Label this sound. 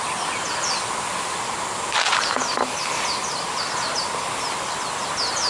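birds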